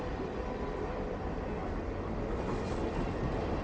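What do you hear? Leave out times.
Stainless-steel streamlined passenger cars rolling past close by, their steel wheels rumbling steadily on the rails with scattered clicks.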